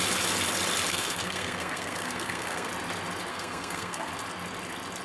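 Water running from a single-handle kitchen faucet into a stainless steel sink, a steady splashing stream that slowly fades. The faucet is being test-run after a new Moen 1225 cartridge was fitted.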